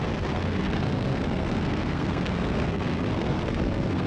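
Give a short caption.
Biplane in level cruise flight heard from its cockpit: a steady drone of engine and rushing wind.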